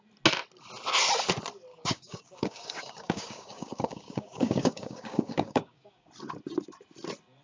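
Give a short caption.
A cardboard shipping case being opened and unpacked: packing tape torn, flaps pulled back, and sealed hobby boxes slid out and stacked.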